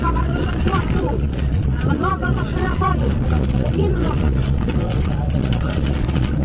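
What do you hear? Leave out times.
Bus engine and road rumble heard from inside a moving bus, steady throughout, with a constant hum. People's voices chatter over it.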